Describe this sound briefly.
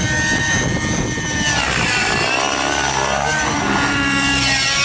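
Radio-controlled TZ50-V2 helicopter in flight: its engine and rotor whine rise and fall in pitch as it manoeuvres.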